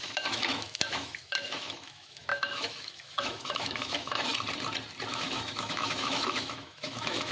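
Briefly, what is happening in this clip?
A wooden spatula stirs and scrapes a wet mix of chopped tomato, onion and potato in a clay cooking pot, in repeated strokes, with the food sizzling as it cooks.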